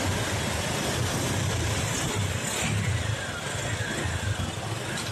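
Engines of vehicles driving through floodwater close by: a low, uneven rumble, with a faint falling whine about two and a half seconds in.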